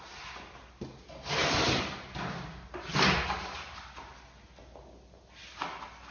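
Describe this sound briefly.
Plastic wallpaper spatula scraping over freshly hung vinyl wallpaper, smoothing it into the corner. There are a few noisy strokes.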